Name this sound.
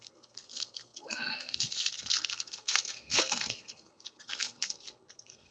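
card pack wrapper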